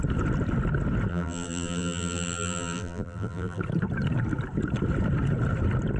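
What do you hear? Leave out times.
Scuba regulator breathing underwater, heard at the diver's own mouth.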